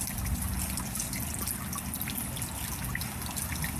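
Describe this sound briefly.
Stream water flowing and splashing over a small rocky cascade into a pool, a steady, even rush.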